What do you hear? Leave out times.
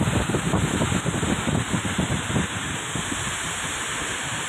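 Steady rushing of wind and rain with irregular low buffeting of wind on the microphone, heard from a moving vehicle.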